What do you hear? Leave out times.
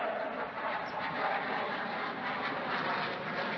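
Military jet aircraft flying low overhead: loud, steady engine noise with no break.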